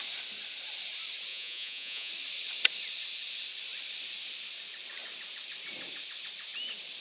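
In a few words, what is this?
splash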